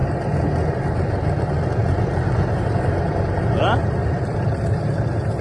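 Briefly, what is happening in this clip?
Small boat's outboard motor running steadily, recorded on a phone.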